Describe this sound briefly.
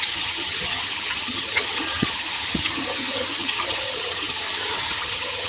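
Breaded chicken lollipops deep-frying in hot oil over a low flame: a steady sizzle with many small scattered pops and crackles.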